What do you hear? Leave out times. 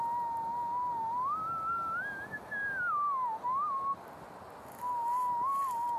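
A person whistling a wandering tune in two phrases.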